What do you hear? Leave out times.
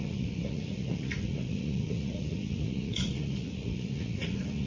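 A person chewing a mouthful of taco, with a few short sharp mouth clicks scattered through, over a steady low hum.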